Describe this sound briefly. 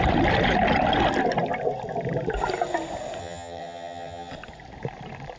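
Scuba diver's regulator exhalations heard underwater.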